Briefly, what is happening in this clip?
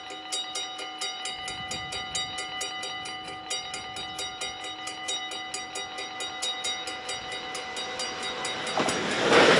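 Dutch level-crossing warning bells ringing fast and loud while the barriers lower.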